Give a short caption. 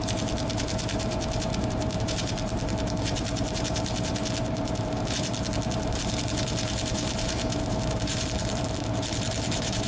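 Laser engraver running a stippling pattern: a dense, rasping buzz of rapid ticks over a steady hum with a held whine.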